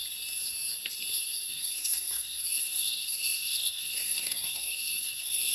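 Steady high-pitched insect chorus, with a few faint scattered clicks and rustles.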